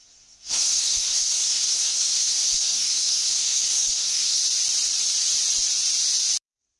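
Stovetop pressure cooker whistle: steam hissing out from under the weight valve, faint at first, then loud and steady from about half a second in until it cuts off suddenly near the end. The whistle marks the cooker reaching full pressure, counted as one of the whistles that time the cooking.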